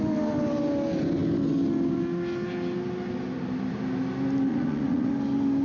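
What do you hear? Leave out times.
Several racing motorcycles lapping at once, their engines going up and down in pitch with the revs and overlapping without a break.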